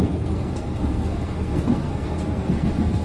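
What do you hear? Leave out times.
JR Hokkaido KiHa 40 series diesel railcar idling while standing still.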